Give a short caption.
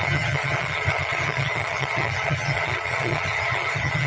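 Semi-tractor's diesel engine idling steadily.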